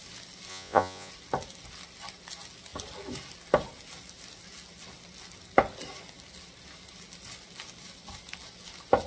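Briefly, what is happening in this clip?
Ground turkey sausage with flour and diced vegetables sizzling in a skillet as it simmers. A utensil stirs it, scraping and knocking against the pan now and then.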